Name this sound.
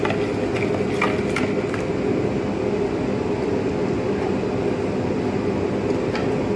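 whisk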